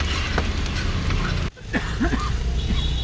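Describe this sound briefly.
A metal spatula stirs, chops and scrapes chopped green chillies and spices frying in oil on a flat iron tawa.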